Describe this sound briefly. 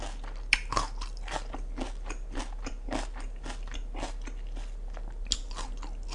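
Close-miked eating.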